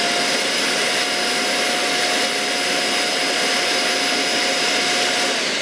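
iRobot Roomba j7+ auto-empty station's suction motor running loud and steady with a high whine, pulling the dirt out of the docked robot's bin into the station. About five and a half seconds in, the whine starts falling as the motor spins down.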